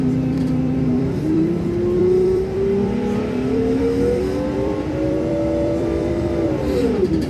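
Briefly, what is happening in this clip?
Bus engine heard from inside the cabin.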